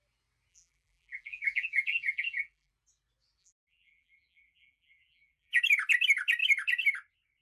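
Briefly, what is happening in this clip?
Yellow-vented bulbul (trucukan) singing.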